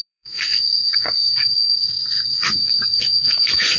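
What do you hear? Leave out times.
A ripe jackfruit being torn open by hand.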